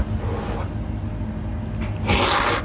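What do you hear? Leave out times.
Close-miked slurping of spicy Buldak jjolbokki noodles from a bowl.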